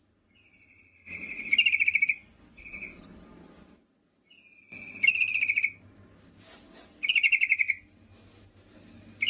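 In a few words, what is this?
bulbul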